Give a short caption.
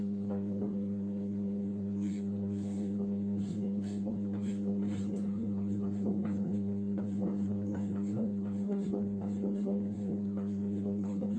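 A steady low hum, the loudest sound.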